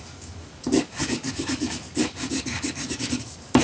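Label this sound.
colored pencil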